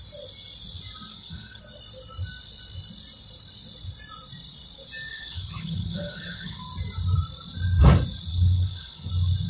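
Steady high-pitched insect chorus, with a few faint chirps over it. From about five and a half seconds in, low rumbling handling noise on the microphone, with one sharp knock about eight seconds in.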